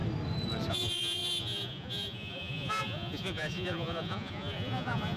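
A vehicle horn sounds briefly, one steady blast about a second in, over men's voices and the low hum of street traffic.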